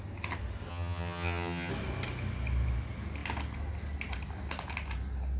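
Large plastic toy building blocks clicking and clattering together as a child's hand rummages through them in a plastic bag. The clicks are sharp and irregular, with a brief crinkle of plastic near the two-second mark.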